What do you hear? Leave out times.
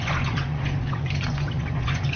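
A hand swishing thin slices of young ginger around in salt water in a plastic bowl: irregular small splashes and drips. A steady low hum runs underneath.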